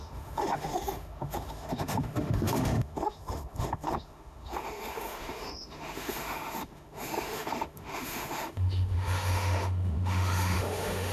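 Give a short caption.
Wooden bookbinder's plough slid back and forth along a lying press, its blade and wooden cheeks scraping in irregular rasping strokes.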